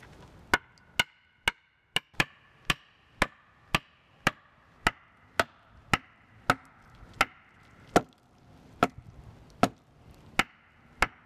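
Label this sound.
stake pounding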